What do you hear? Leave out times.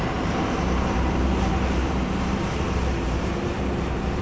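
Distant jet engines of an airliner taxiing, a steady rumble and whine.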